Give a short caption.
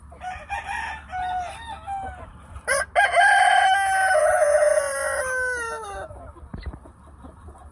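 Rooster crowing.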